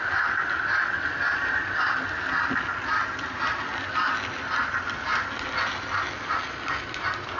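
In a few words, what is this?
model train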